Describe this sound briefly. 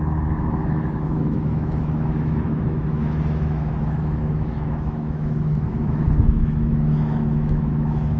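A steady low mechanical hum made of several held pitches.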